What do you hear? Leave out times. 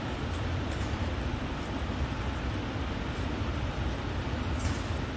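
Rhine Falls, a large, wide waterfall, making a steady rush of heavy water, deepest and strongest in the low rumble with a hiss above it.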